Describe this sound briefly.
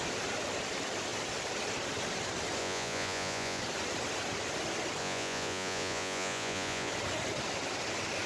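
Waterfall plunging into a rocky pool: a steady, unbroken rush of falling water.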